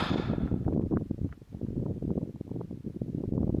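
Wind buffeting the camera microphone in a snowstorm: a low, uneven rumble with irregular gusty bumps.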